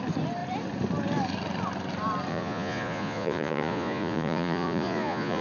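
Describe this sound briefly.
Fireworks bangs over people chatting.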